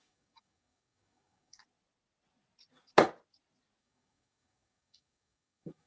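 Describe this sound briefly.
Darts striking a bristle dartboard.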